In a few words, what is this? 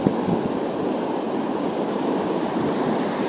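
sea waves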